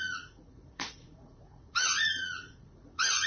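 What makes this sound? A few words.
dog toy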